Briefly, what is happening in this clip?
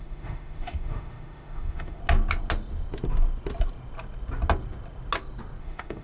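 Plastic push-pins of a stock Intel CPU heatsink snapping into the motherboard's mounting holes as they are pressed down: several sharp clicks.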